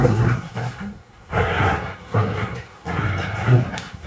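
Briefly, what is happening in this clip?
A dog growling in play, over and over in short rough growls one after another, while it roughhouses and tugs at a person's hands and a towel.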